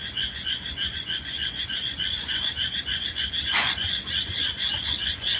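Frogs calling in a steady, rapid pulsed chorus, about five calls a second, faint in the background. A single sharp click about three and a half seconds in.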